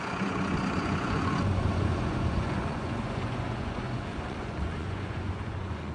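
Mercedes horsebox lorry's diesel engine running steadily as the lorry pulls away, its sound slowly fading as it drives off.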